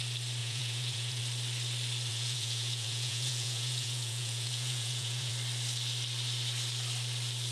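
Battered rock cod pieces sizzling in shallow oil in a cast-iron skillet, a steady hiss under a constant low hum.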